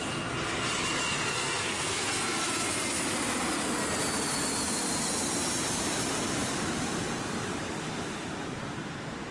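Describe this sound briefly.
Vietnam Airlines narrow-body twin-jet airliner passing low overhead on approach with its landing gear down.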